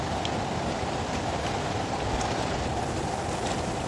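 Steady rushing of a fast river running over rocks, high after rain.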